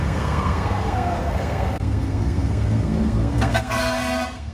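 Heavy diesel trucks rumbling in slow traffic. About three and a half seconds in, a truck horn sounds one blast of about a second.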